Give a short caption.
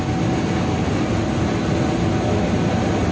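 Star Ferry's engine running steadily as the boat gets under way.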